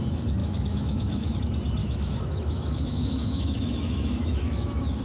Sheep field, Rushall farm, Bradfield, UK - Ewes and lambs together in the field
This is the beautiful sound of a field of sheep, first thing in the morning. There are ewes and lambs together, and many birds in the woodland area beside them. At 9am, it's beautifully peaceful here and you can hear the skylarks who live on this organic farm in harmony with their sheep buddies.